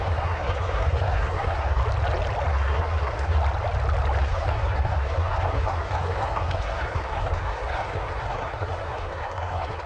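Flowing river water rushing and lapping, a steady crackly wash with a low rumble underneath, slowly getting quieter over the last few seconds.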